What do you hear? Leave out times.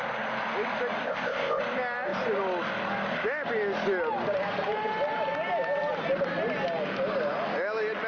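A pack of IMCA Hobby Stock race cars running on a dirt oval, their engines revving up and down, with pitch sweeps rising and falling as the cars pass.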